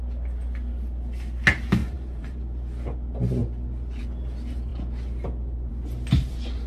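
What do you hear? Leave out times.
Knocks and light scrapes of hands working at the base of a refrigerator as it is nudged and set into a tight space.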